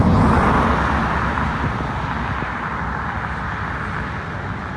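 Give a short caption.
Two cars passing on the road.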